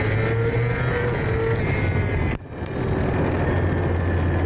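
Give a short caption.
Racing sidecar outfit's engine running hard at speed, its note slowly rising and falling with the throttle, under a haze of rushing air.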